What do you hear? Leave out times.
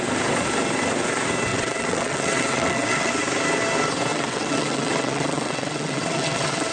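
Eurocopter AS365 Dauphin twin-turbine air ambulance helicopter lifting off and climbing out overhead. A steady turbine whine runs over the rotor noise.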